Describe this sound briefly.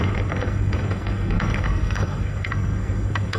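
Room tone with a steady low hum and a scattering of short sharp clicks and taps.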